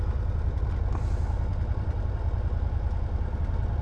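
Can-Am Maverick Sport 1000 side-by-side's V-twin engine idling steadily, a deep, even rumble heard from inside the cab.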